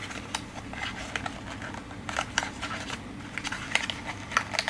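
A small cardboard product box being handled and opened by hand, its flaps and paper insert giving irregular short clicks and scrapes that come thicker in the second half, over a faint steady room hum.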